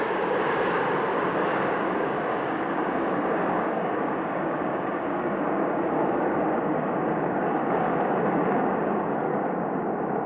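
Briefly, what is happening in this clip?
Twin-engine widebody jet airliner on its landing roll.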